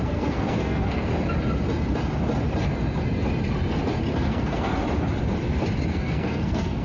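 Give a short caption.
Freight train of hopper wagons rolling past close by: a steady loud rumble, with the wheels clattering clickety-clack over the rail joints.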